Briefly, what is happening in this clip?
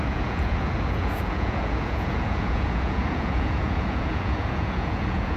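Steady outdoor city background noise: a deep, even rumble with a hiss over it, and no distinct events.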